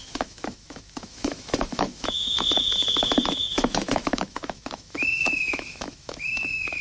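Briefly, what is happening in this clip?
Running footsteps clattering quickly and irregularly on stone paving. Over them come repeated shrill, steady high tones: a few long ones.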